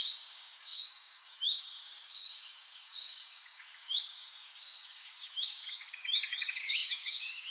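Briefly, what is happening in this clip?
Birdsong: high chirps and fast trills in bursts, one after another.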